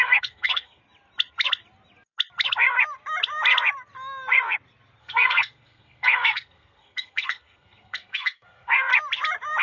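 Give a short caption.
Common quail (batair) calling.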